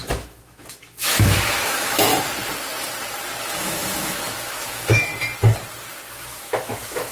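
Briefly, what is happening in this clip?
Whole fish sizzling in a hot stainless-steel wok.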